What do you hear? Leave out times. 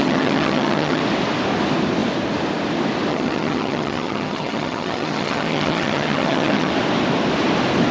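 Ocean waves breaking and washing in, a steady rush that swells and eases.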